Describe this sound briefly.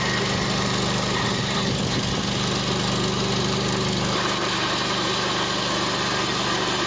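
Engine-driven 350 bar sewer jetter running steadily, its high-pressure water jet hissing through a 1/4-inch sewer nozzle inside a plastic pipe as it shreds a piece of chicken.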